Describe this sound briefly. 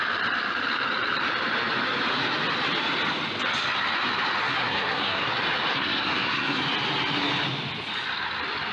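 Scania R580 tractor unit's 16-litre V8 diesel engine running as the truck pulls away, loud and steady up close.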